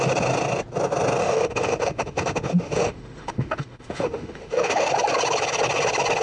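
Coping saw cutting through plywood in quick back-and-forth strokes, extending a slot. The sawing stops for about a second and a half midway, then starts again.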